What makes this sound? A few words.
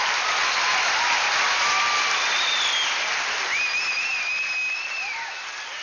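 crowd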